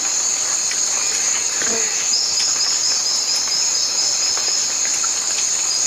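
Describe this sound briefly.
Chorus of night insects: a steady high-pitched chirring with bouts of fast pulsing trills repeating on top.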